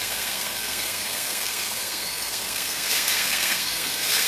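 Salmon searing in a frying pan: a steady sizzle, briefly louder in two short spells near the end.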